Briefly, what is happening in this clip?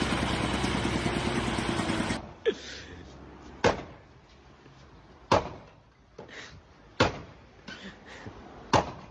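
Engines of a heavy truck and a small farm tractor running steadily.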